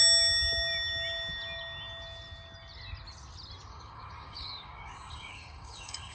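A single bell-like chime rings out just after the start and fades away over about three seconds, with birds chirping behind it.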